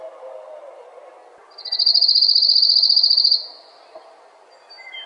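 Woodland nature-sound ringtone: a loud, fast-pulsing high-pitched trill lasting about two seconds, starting a little under two seconds in, then faint short high chirps of birdsong near the end.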